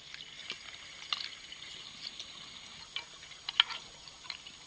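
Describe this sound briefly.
Scuba regulator breathing heard underwater.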